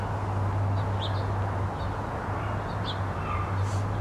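Small birds chirping in short, scattered high calls over a steady low outdoor hum and background noise.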